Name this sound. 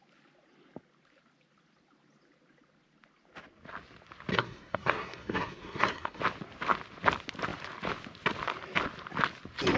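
footsteps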